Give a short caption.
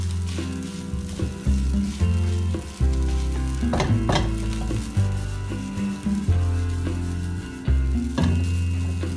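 Carrot and egg fried rice sizzling in a nonstick wok while a spatula stirs and tosses it, with a few sharper scrapes or knocks of the spatula against the pan.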